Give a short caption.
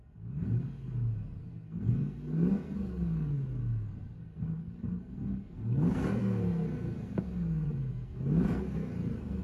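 Supercharged 5.0-litre V8 of a Range Rover Sport L320 revved again and again at standstill through a Guerrilla bypass exhaust, each blip rising and falling in pitch.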